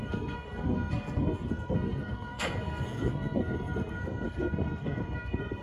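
Empty intermodal well cars of a long freight train rolling past, wheels clattering and rumbling on the rails, with a faint steady high ringing tone over it. A single sharp bang comes about two and a half seconds in.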